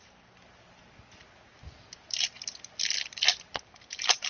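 About two seconds of near silence, then several short, faint rustles of a foil trading-card pack wrapper and the baseball cards being handled as the pack is opened.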